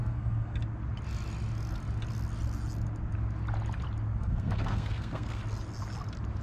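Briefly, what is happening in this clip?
Flowing river water, with a steady low rumble of wind on the microphone. A few brief splashes come as a hooked smallmouth bass fights at the surface.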